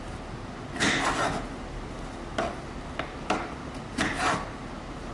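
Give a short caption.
Kitchen knife chopping red bell pepper on a wooden cutting board: a series of sharp knocks, irregularly spaced, as the blade cuts through and hits the board.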